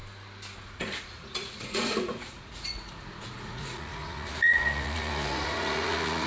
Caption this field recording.
Motorcycle repair shop, Traffic sound, Bird cry, Binaural recordings, Sony PCM D100+ Soundman OKM II